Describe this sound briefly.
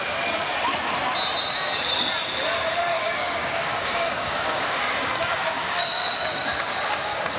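A basketball being dribbled and bounced on a hardwood court, with many people's voices echoing around a large gym. A thin high tone comes and goes several times.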